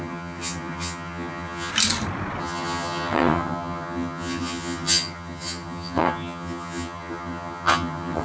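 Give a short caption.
Aerosol spray paint cans being handled.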